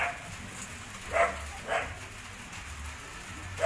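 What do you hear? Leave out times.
A dog barking: short single barks repeated several times at irregular intervals.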